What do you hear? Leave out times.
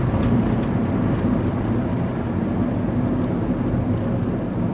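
Car engine running under load with road and wind noise, heard from inside the cabin as the car is driven at speed on a race track.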